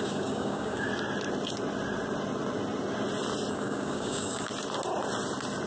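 Cat fur rubbing against the phone's microphone: a steady soft rustle over a low hum, with a few sharp clicks in the last couple of seconds.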